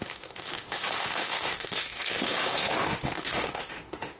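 Foil wrapper of a Prizm basketball card pack crinkling as hands handle it, dying away about four seconds in.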